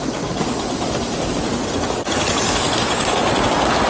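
Gauge 1 live-steam locomotive, SR&RL No. 24, running with a train: a steady hiss of steam with the wheels clicking over the rail joints. About two seconds in the sound cuts to a brighter, slightly louder stretch.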